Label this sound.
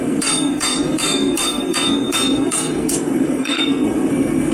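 forging hammer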